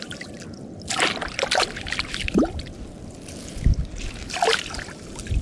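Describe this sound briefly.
Sea water sloshing and splashing as a fish caught in a gill net is handled and worked in the water.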